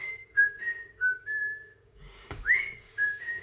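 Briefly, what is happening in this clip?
A man whistling a tune by mouth in two phrases of short notes.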